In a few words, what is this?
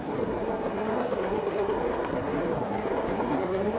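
subway train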